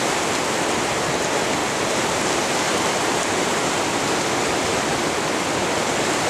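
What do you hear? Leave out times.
Whitewater rapids in an artificial slalom channel, rushing loudly and steadily.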